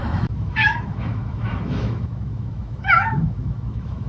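Domestic cat meowing: two short meows about two seconds apart, each falling in pitch.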